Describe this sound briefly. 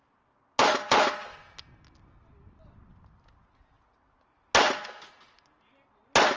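Nine-millimetre Glock 19 pistol with a Ramjet muzzle compensator firing 115-grain Federal rounds in quick double taps.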